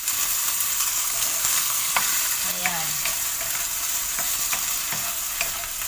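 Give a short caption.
Boneless chicken breast pieces sizzling and spattering in oil in a nonstick frying pan, stirred and turned with a wooden spatula that lightly scrapes and taps the pan.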